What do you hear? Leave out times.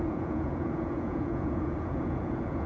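Steady cabin noise inside a Rex Boeing 737-800 jet airliner climbing after takeoff. It is a constant rush of jet engine and airflow with a low hum underneath, unchanging throughout.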